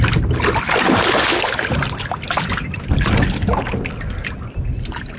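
A hooked bass thrashing and splashing at the surface beside a small boat as it is reeled in, the biggest splash about a second in, with scattered knocks after.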